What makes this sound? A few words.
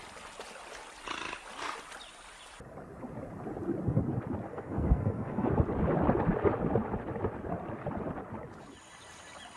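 giant otter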